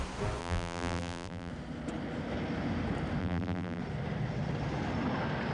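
Street traffic with a lorry passing, then a sudden change about one and a half seconds in to a steady low vehicle rumble.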